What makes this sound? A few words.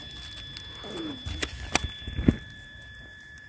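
animal call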